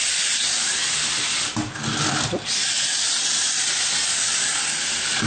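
Tamiya Mini 4WD toy car's small electric motor and gears whirring loudly at full speed, switched on with a sudden start. A few knocks about one and a half and two and a half seconds in, and again near the end, as the car is handled and set running across a wooden table.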